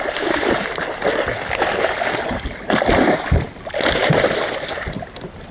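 A hooked muskie thrashing at the surface beside the boat: repeated splashing, heaviest about two and a half seconds in and again about four seconds in.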